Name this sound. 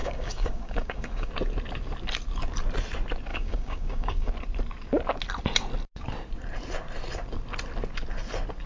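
chewing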